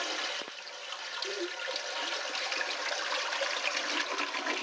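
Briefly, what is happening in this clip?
Toilet flushing: a long, continuous rush of water.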